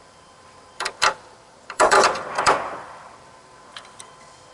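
Small metallic clicks and clinks of a bolt and hand tools being handled while the lower shock bolt is fitted. Two light clicks come about a second in, a louder cluster of knocks about two seconds in rings briefly, and a few faint ticks follow.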